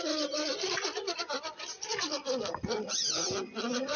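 RC rock crawler's electric motor and gearbox whining, the pitch rising and falling as the throttle is worked while it climbs over creek rocks.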